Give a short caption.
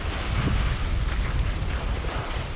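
Wind buffeting the microphone at downhill speed, a steady low rumble.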